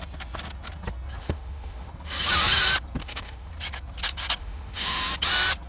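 A small workshop tool run in three short hissing, whirring bursts, the first about two seconds in and two close together near the end, among light clicks and knocks of handling.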